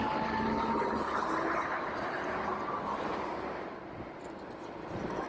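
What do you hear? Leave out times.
Electric scooter's motor whine rising in pitch as it picks up speed, over steady wind and road noise on the microphone.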